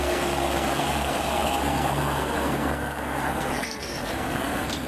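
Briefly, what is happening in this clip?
Street noise: a steady low rumble of traffic with a faint hum.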